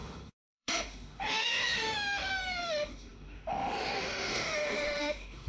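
A pet otter calling with two long, whining, pitched calls. The first falls in pitch over about a second and a half. The second, a moment later, holds steadier and dips near its end.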